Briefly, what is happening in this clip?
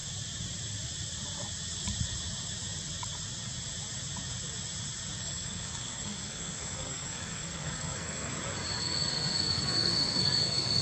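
Outdoor ambience of a steady high insect drone over a low rumble.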